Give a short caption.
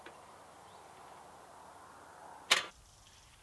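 Light clinks and knocks of cookware and utensils at a camper's worktop stove.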